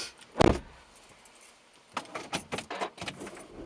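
Handling noise inside a car's cabin as a person shifts in the driver's seat: a single dull thump about half a second in, then a run of light clicks and metallic jingling from about two seconds in.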